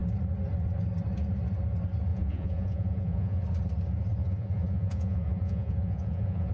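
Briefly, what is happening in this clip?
Charcoal burning in a barbecue grill, crackling with frequent irregular pops and snaps over a loud, steady low rumble.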